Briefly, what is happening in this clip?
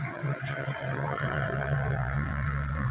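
Water running along a shallow muddy channel, over a low steady hum.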